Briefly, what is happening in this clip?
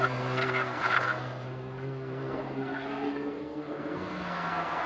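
Mercedes-Benz GLA 45 AMG's turbocharged four-cylinder engine accelerating hard, its pitch climbing through the revs and dropping sharply at each upshift, several times over.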